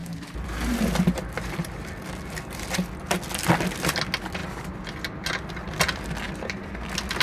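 Flexible foil air ducting crinkling and crackling as it is handled and pushed through a window opening: irregular sharp crackles, over a low steady rumble.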